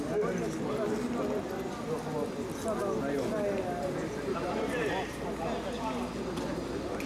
Bytom, Poland - Chat and trade off the market
People hanging around, chatting and trading in a no-vending zone. Binaural recording.
10 August, 11:16